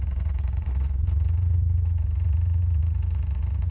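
A 2019 Toyota Corolla hatchback's 2-litre four-cylinder engine runs steadily through an aftermarket quad-tip exhaust, a low, even note heard from behind the car. It gets slightly louder about a second in and holds there.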